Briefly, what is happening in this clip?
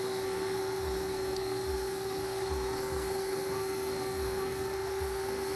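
A motor-driven machine running steadily.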